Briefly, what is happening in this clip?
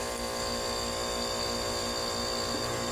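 The outdoor condensing unit of a 2003 American Standard Allegiance 12 central air conditioner running with a steady electrical hum.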